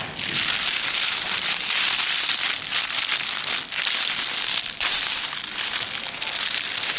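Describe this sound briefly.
Aluminium foil crinkling and crumpling in the hands as foil-wrapped toy cars are unwrapped, coming in uneven bursts.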